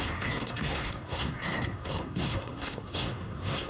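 Spatula scraping and stirring grated coconut, shallots and spices as they dry-roast in a pan, in quick, repeated rasping strokes. This is the roasting of the coconut for a roasted-coconut curry masala.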